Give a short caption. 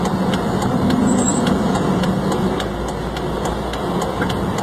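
Vehicle engine idling steadily, a continuous low hum.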